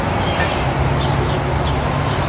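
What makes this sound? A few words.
balloon burner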